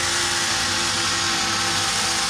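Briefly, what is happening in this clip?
Light super stock pulling tractor's alcohol-burning engine running flat out under load.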